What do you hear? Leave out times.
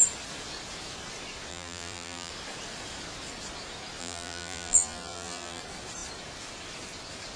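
Birdsong.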